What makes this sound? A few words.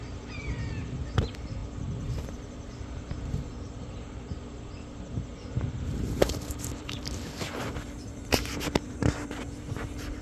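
bird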